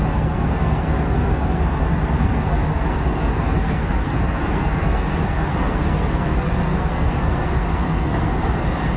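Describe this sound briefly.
Inland tanker barge's diesel engine running steadily as the vessel passes, a low, even drone with a steady hum.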